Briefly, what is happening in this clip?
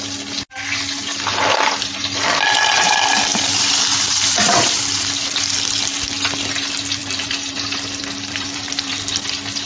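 Hot oil sizzling and crackling in a stainless steel frying pan as cashew nuts are fried in it, over a faint steady low hum.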